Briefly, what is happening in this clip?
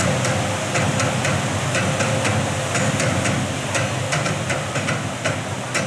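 Water cascading down the Krakatau artificial volcano's waterfalls: a loud, steady rush flecked with many small splashing clicks.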